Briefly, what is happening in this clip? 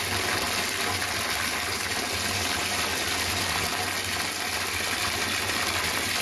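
Bathtub tap running, a steady stream of water falling into a tub full of foam.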